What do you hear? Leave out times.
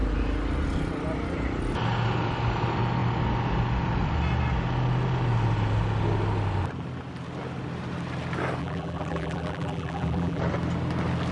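Car engines running as cars roll slowly past on a parking lot, with voices in the background.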